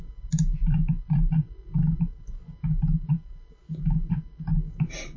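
Computer mouse being scrolled and clicked: an irregular run of soft clicks, each with a low knock, a few a second.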